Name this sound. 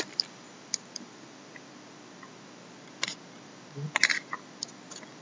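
trading cards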